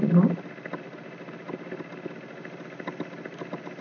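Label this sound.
voice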